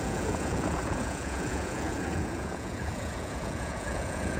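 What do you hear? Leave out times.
Train passing along the line.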